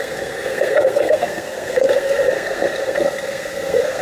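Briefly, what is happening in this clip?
Water sloshing and gurgling heard through a camera held just under the sea surface, muffled.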